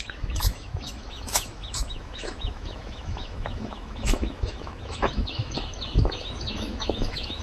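Small birds chirping in quick repeated series, with scattered clicks and knocks from footsteps and handling as the camera is carried along, over a low rumble.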